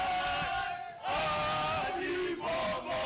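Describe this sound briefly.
A group of footballers chanting and shouting loudly in unison in a championship celebration chant.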